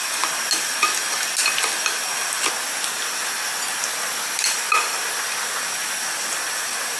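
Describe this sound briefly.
Food sizzling in a frying pan, with sharp clinks and scrapes of a utensil against the pan and dishes.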